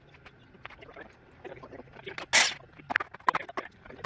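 Wooden 2x4 boards being handled and fitted into a wooden frame: a short scrape of wood on wood about two and a half seconds in, then a run of sharp knocks as the boards are set in place.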